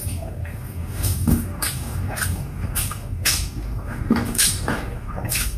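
Close-up mouth sounds of eating fried chicken with the hands: irregular wet clicks and smacks of the lips and tongue while gnawing a chicken bone and chewing a mouthful of rice.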